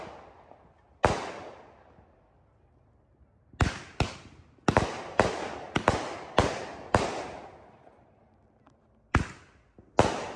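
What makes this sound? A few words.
fireworks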